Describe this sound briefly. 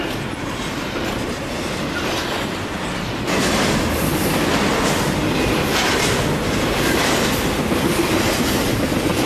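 Intermodal freight cars of a long train rolling past at speed, steel wheels clacking over rail joints in a steady rush of rail noise.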